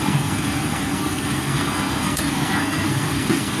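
Steady low background hum with one sharp click about two and a half seconds in, as a phone circuit board is handled on a bench.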